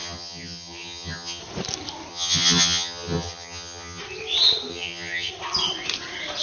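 Small birds chirping in short, scattered calls, with a brief rustle about two and a half seconds in.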